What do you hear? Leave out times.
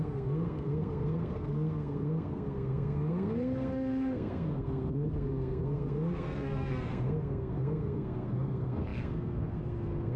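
Snowmobile engine running hard under constantly changing throttle, its pitch rising and falling again and again.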